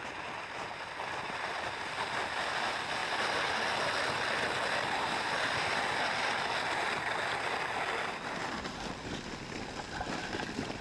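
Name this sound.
footsteps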